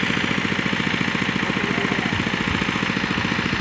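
A small engine idling steadily, with an even, rapid pulse and no revving.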